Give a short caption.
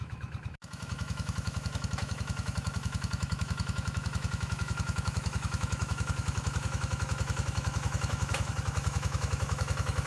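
Quick G1000 hand tractor's single-cylinder diesel engine running steadily under load with an even, rapid firing beat as it pulls a moldboard plow through sticky mud and straw.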